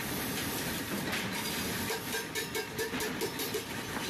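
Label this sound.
hammer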